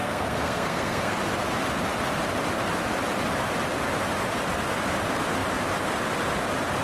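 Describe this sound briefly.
Whitewater rapids of a forest creek rushing steadily: an even, unbroken rush of water.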